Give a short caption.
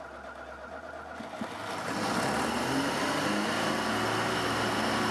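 Car engine running with no carburetor, fuel dripped from an IV drip bottle straight into the intake manifold.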